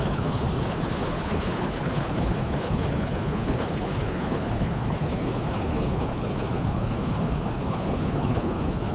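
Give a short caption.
River rapids rushing over rocks: a loud, steady wash of water noise.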